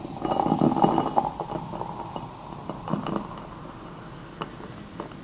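Coca-Cola poured from an aluminium can into a tall glass: the stream of cola splashes and fizzes as the foam head rises, loudest early in the pour and fainter after. A few light clicks come through toward the end.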